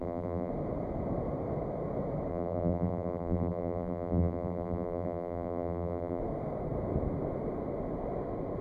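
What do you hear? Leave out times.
Steady low rush of mountain-stream water cascading down a narrow rock canyon.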